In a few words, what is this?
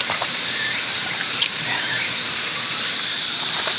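cicadas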